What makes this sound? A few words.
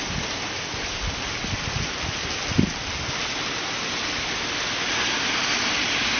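rain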